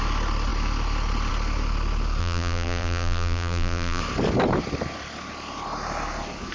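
Grand Aire straight-cool central air conditioner condenser running, with a steady hum. Its fan blows air up through the top grille across the microphone, giving a heavy low rumble of wind buffeting that drops away about five seconds in and then builds again.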